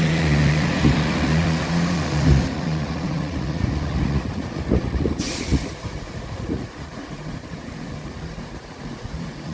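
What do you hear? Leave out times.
GWR Class 165 diesel multiple unit pulling away from the station, its underfloor diesel engines running under power.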